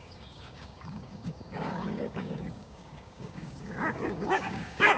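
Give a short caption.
A dog barking in a few short bouts.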